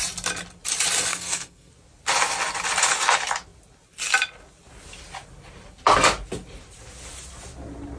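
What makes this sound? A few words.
tongs on plate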